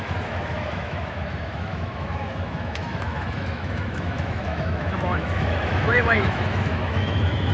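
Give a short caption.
Football stadium crowd noise from the stands during open play: a steady hubbub of fans, swelling a little.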